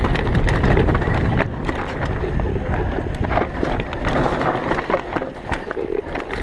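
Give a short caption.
Downhill mountain bike descending a dirt trail strewn with dry leaves: tyres rolling over dirt and leaves, the bike rattling and knocking over bumps, and wind buffeting the microphone.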